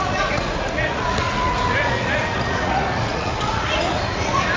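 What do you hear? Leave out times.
A football being kicked and bouncing on a hard court, with sharp thuds scattered through, under players' shouted calls.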